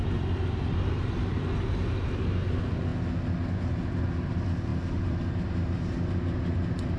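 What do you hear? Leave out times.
Heavy farm machinery running steadily with a deep engine hum.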